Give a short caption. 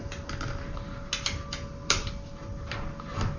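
Tyre levers clicking and scraping against a bicycle wheel rim and tyre as they are hooked in under the tyre bead to prise it off, with scattered sharp clicks and light knocks.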